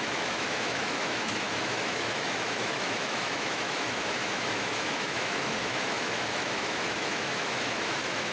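Steady, even hiss of background noise, with one faint tick about one and a half seconds in.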